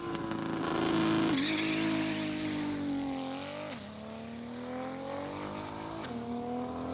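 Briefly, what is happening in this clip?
Drag-racing car engines revving hard in repeated sharp bursts.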